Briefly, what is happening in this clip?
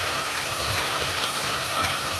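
Chopped onion, habanero pepper and garlic sizzling steadily as they fry in oil in a pot.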